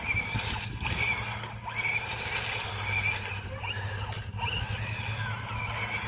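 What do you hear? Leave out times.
BWINE Q111 1:12-scale RC tank driving on asphalt: its electric drive motors and tracks run loudly with a steady hum. A whine rises and falls with the throttle, and there are several brief drops as it stops and changes direction.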